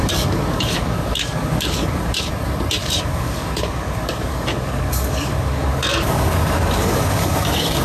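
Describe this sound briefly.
Food sizzling in a hot pan while metal utensils tap and scrape against it in quick, irregular clicks, over a steady low hum.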